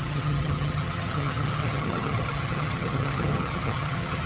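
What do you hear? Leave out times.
Case 580K backhoe loader's diesel engine idling steadily.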